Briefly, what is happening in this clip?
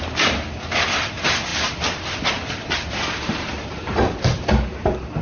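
Pork butt and sausage sizzling in hot oil as they brown in a pot on a gas stove: a steady hiss with scattered crackling pops.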